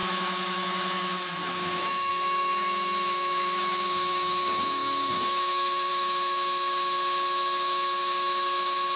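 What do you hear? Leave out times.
Router motor on a CNC router running at steady speed with a high whine.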